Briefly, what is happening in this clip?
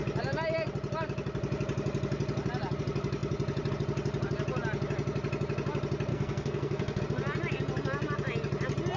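Small engine of a motorized outrigger boat running steadily at an even speed, with brief faint voices over it now and then.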